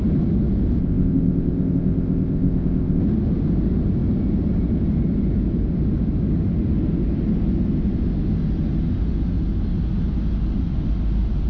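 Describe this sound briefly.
Boeing 757-200 cabin noise: a steady rumble of jet engines and rushing air.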